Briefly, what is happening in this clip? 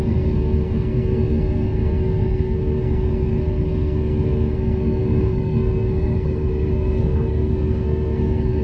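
Boeing 737-800's CFM56-7B turbofan engines during the climb-out, heard inside the cabin over the wing: a loud, steady rumble with a drone of several held tones.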